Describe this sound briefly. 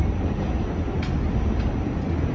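R46 subway car running at speed, heard from a rider's position: a steady low rumble of wheels and running gear, with occasional sharp clicks from rail joints.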